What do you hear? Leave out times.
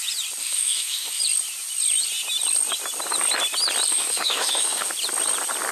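Outdoor bush ambience: birds chirping in short calls over a steady high-pitched whine, with irregular crackling rustles that come and go in clusters.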